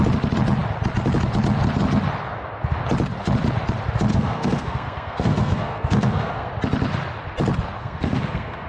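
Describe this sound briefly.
Close-range automatic gunfire from a machine gun and rifles in a firefight, with each shot echoing through the forest.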